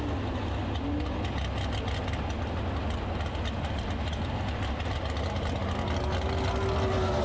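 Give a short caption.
USAC Silver Crown race car's V8 engine heard from on board under hard acceleration.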